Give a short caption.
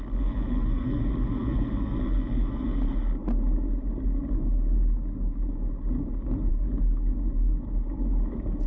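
Fat bike rolling along a snowy trail: a steady, loud rumble of tyre noise and wind on the camera microphone.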